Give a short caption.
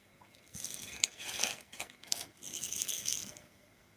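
Diamond-painting work: resin drills rattling in a plastic tray and clicking as the drill pen picks them up and presses them onto the canvas. Irregular bursts of small clicks and rattles come with short pauses between them.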